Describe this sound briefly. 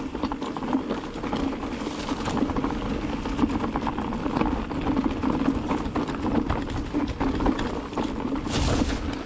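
Mountain bike rolling along a dirt trail: tyres running over earth, leaves and stones, with a steady rolling noise and many small knocks and rattles from the bike.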